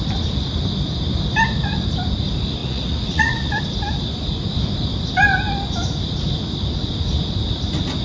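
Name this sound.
cat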